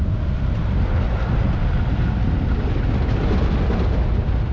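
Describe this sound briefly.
Vehicle driving along a dirt road: steady road and tyre noise with wind buffeting the microphone.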